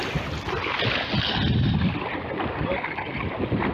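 Choppy water washing in at the water's edge, with wind buffeting the microphone and a surge about one and a half seconds in.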